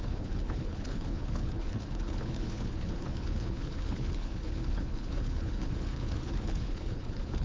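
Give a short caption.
Heavy rain drumming steadily on a moving car, heard from inside the cabin, over the low rumble of tyres on a wet freeway.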